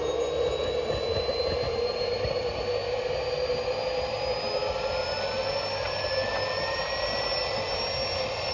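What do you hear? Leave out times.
Kingtech K45 model turboprop turbine on an RC Pilatus PC-6 Porter running.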